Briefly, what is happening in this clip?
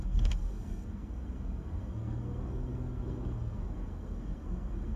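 Steady low rumble of road and engine noise inside a moving car's cabin.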